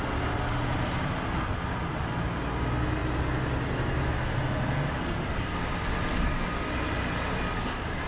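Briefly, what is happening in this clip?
Volvo FH500 truck's 13-litre inline-six diesel running under way, a steady low drone inside the cab that swells and eases now and then, with road noise.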